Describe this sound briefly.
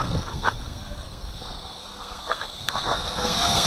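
Wind buffeting the microphone in gusts.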